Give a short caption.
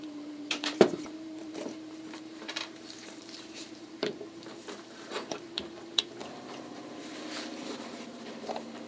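Scattered light clicks and clacks of a hand pump grease gun being worked against the axleboxes of a 5-inch gauge riding trolley's bogie, forcing grease into the needle roller bearings, over a steady low hum.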